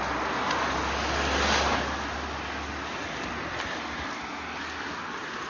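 Road traffic: a passing vehicle swells to its loudest about one and a half seconds in, then fades into a steady traffic hum.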